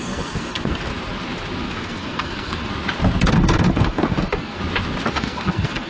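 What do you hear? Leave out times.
Welder laying tacks and short welds on a sheet-steel firewall panel.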